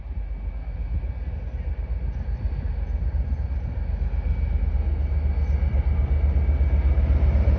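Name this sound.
train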